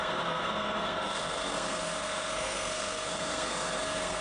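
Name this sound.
wood lathe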